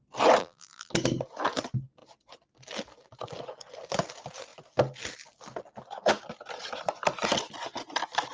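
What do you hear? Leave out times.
A cardboard trading-card blaster box being torn open by hand and its foil-wrapped packs slid out: irregular tearing, scraping and crinkling.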